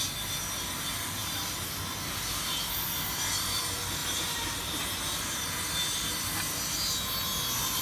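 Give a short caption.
Fuvico RH-86A automatic double-end cutting and milling machine running steadily under load, its chain conveyor carrying wooden strips through the saw and milling heads with a continuous high-pitched cutting noise.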